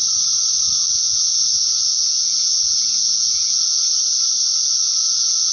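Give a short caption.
Brood X periodical cicadas singing: a loud, steady, unbroken high-pitched drone with a fainter lower tone beneath it.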